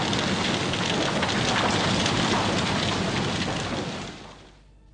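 A large fire being doused by fire hoses: a steady rushing hiss of spraying water and burning with crackling through it. It fades out about four seconds in.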